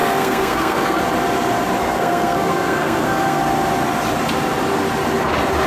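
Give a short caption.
Webster & Bennett vertical turret lathe running under power, its 48-inch chuck table turning, with a steady hum and gear whine from the drive.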